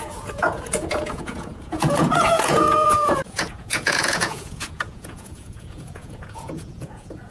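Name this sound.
rooster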